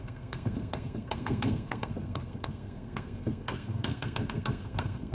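Chalk writing on a chalkboard: an irregular run of sharp chalk taps and clicks, several a second, as words are written out.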